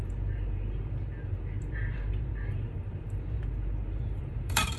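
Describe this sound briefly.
A spoon working through fruit cocktail in a plastic container: faint scrapes and soft clinks over a steady low hum.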